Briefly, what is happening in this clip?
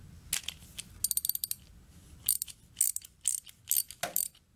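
Socket ratchet clicking in several short runs as it turns the bowl nut off a small-engine carburetor's float bowl.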